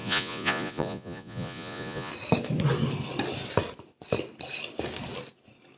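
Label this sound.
glass plate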